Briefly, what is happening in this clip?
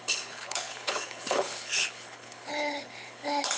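A baby handling a small megaphone, knocking and clattering it against a chair and the floor in irregular clicks and knocks.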